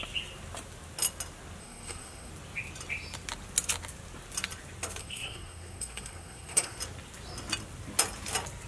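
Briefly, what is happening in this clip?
Metal spatula clicking and scraping on a wire grill rack and a ceramic plate as grilled fish is lifted off the grill, with short bird chirps in the background.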